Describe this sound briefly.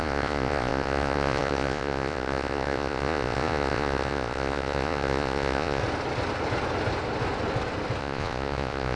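Class 25 diesel locomotive running steadily as it moves slowly past coupled to a GWR brake van, its Sulzer six-cylinder engine giving a level drone.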